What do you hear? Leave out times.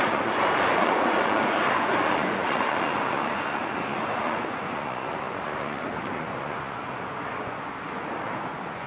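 Boeing 757-200 airliner climbing out after takeoff.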